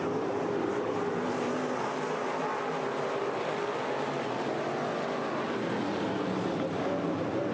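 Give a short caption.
A pack of dirt-track Modified race cars at speed, their V8 engines running hard together in a loud, steady blend.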